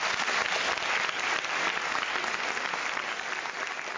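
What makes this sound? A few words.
applause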